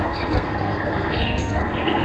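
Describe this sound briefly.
Wild birds singing outdoors.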